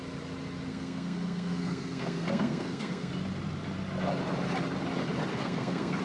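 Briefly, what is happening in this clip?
Hitachi EX200-5 hydraulic excavator's Isuzu diesel engine running, its note swelling and easing as the boom, arm and bucket are worked, with occasional sharp knocks.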